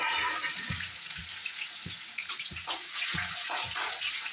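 Garlic cloves sizzling in hot oil in an iron kadhai, with a loud surge of sizzle at the start and irregular crackling pops throughout. A slotted metal spatula goes into the pan near the end.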